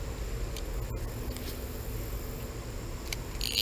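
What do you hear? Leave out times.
Steady low rumbling background noise on the river bank.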